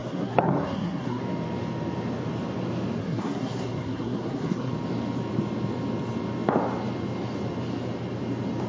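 Steady machine hum with a faint high whine, typical of bakery workroom equipment, with two sharp knocks, one about half a second in and one about six and a half seconds in.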